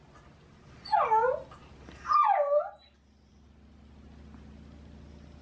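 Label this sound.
dog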